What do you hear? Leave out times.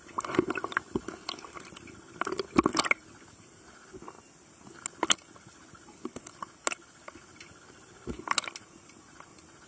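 Water sounds from underwater footage: scattered sharp clicks and taps.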